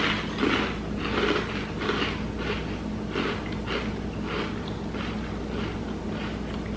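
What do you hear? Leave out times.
Crunching of wavy potato chips being bitten and chewed.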